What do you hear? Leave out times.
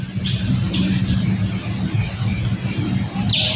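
Forest ambience.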